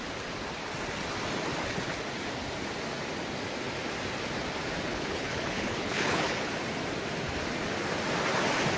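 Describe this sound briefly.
Ocean surf.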